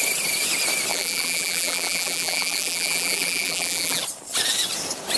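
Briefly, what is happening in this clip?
Brushed electric motor and gearing of an Axial RC crawler whining at high throttle: a steady high whine over a hiss.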